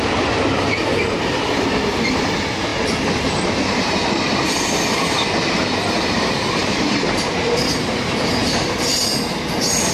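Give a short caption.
Freight train hauled by several diesel-electric locomotives led by AN class AN1. A steady engine drone comes in as the train approaches.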